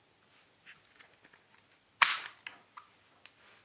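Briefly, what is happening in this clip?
Small clicks, taps and knocks of plastic and metal parts and a screwdriver as a Husqvarna 55 chainsaw's plastic chain brake cover is handled and assembled by hand.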